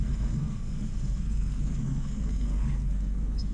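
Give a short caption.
Steady low rumble aboard a small open fishing boat at sea, wind on the microphone together with boat noise.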